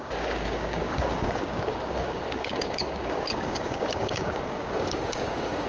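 Shallow river riffle running over rocks: a steady rush of water that starts about half a second in, with scattered sharp clicks from about two and a half seconds in.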